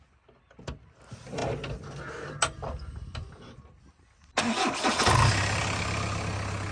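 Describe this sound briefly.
Scattered knocks and thumps as someone climbs into a JCB 3DX backhoe loader's cab.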